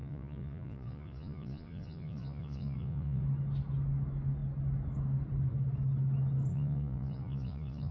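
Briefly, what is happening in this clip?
Steady low mechanical hum, like a motor or distant traffic.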